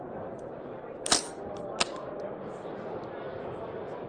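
Two sharp mechanical clacks from an airsoft rifle being handled, about two thirds of a second apart, the second shorter and crisper. Behind them is a steady background of crowd chatter.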